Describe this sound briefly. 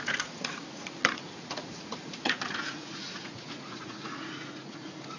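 Border Collie puppy playing with a plastic toy on a wooden deck: scattered sharp clicks and taps of claws and toy on the boards, with bouts of rustling and scraping.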